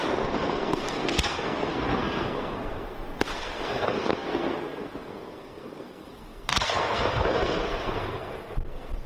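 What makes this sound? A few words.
fireworks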